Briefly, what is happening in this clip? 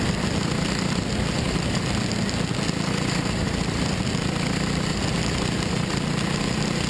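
Dirt-track race car's engine running on track, heard from inside the cockpit as a loud, steady drone without clear revving up or down.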